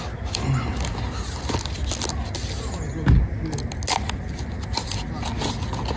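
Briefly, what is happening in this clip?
Paper wrapping crinkling and tearing as an axe head is unwrapped by hand.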